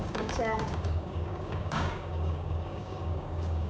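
A single sharp tap of kitchenware on a hard surface about two seconds in, with a few fainter clicks and a low steady hum underneath; a brief spoken phrase comes just before it.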